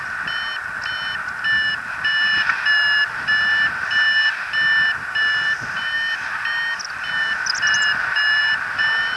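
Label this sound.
variometer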